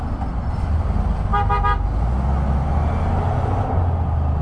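A vehicle horn gives two quick toots about one and a half seconds in, over the steady running of a motorcycle engine with road and wind noise.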